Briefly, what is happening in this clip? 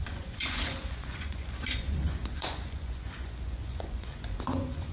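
Blue-and-gold macaw on its perch, with scattered soft clicks and taps and a few short scraping rustles as it shifts about and dips its beak into its food cup. Quiet overall, over a low room hum.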